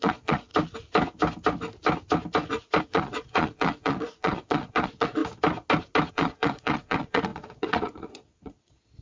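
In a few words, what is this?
knife chopping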